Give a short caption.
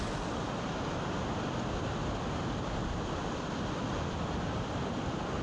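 Mountain river rapids rushing over boulders and small cascades: a steady, loud rush of white water.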